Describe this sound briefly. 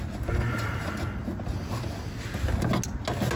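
Quarter-inch nut driver clicking, tapping and scraping on screws and the sheet-metal panel while an ignition control module is unscrewed.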